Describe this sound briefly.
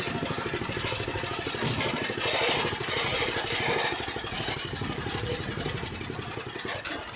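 Engine of a small open vehicle running as it is ridden along, with steady firing pulses.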